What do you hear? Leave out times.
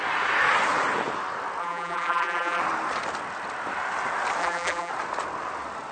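Cars going by on the road alongside, several swelling and fading in turn. Under them runs the steady sound of the moving RadRover e-bike.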